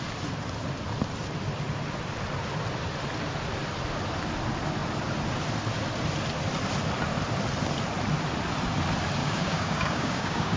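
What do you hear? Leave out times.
Rushing water of a small forest stream cascading over rocks, a steady hiss that grows gradually louder.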